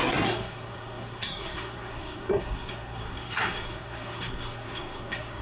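Metal tripod stand of a ring light knocking and clattering as it is carried and handled: a sharp double knock just after the start, then a few lighter taps. A steady low hum runs underneath.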